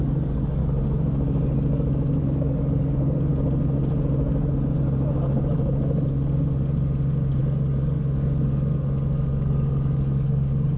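Light helicopter's engine and rotor running with a steady, loud drone, heard inside the cabin as the helicopter lifts off and climbs.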